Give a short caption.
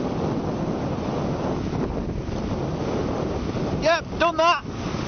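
Wind buffeting the microphone and tyres rumbling over a dirt-and-gravel track as an e-bike rides along, steady and loud.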